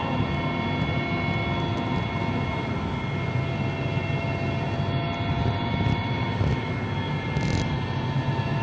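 Aircraft cabin noise: a steady engine drone with several steady whining tones over it, heard from inside the cabin. There is a brief hiss about seven seconds in.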